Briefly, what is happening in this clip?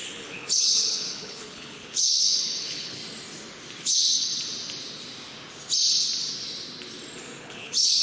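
Chalk strokes on a chalkboard.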